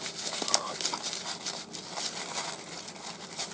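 Small handling noises: scattered light clicks and rustling as grease is worked into a spinning-reel bearing by hand.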